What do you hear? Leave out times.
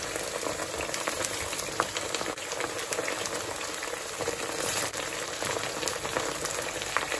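Thinly sliced steak frying in very hot oil in a pot: a steady sizzle with scattered crackles and pops.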